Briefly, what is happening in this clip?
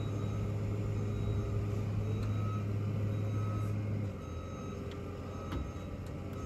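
Heavy diesel equipment pulling a chained car.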